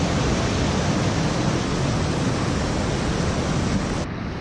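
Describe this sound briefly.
Steady rush of a mountain creek's flowing water.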